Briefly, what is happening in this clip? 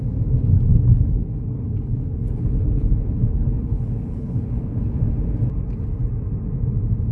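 A car driving on a country road, heard from inside the cabin: a steady low rumble of engine and tyre noise.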